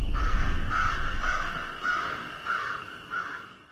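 A crow cawing in a steady run of harsh calls, about two a second, growing fainter toward the end.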